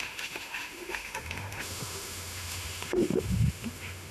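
Chopped onions frying in oil in a pan over a wood fire, with a faint sizzle and small ticks. About three seconds in there is a sharp knock and clatter.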